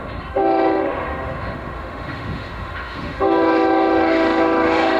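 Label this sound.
train horn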